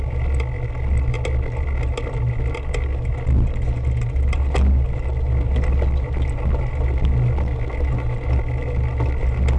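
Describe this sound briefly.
Cyclocross bike ridden fast over bumpy grass and dirt, heard through a camera mounted on the bike: a constant loud, low rumble of wind buffeting and frame vibration.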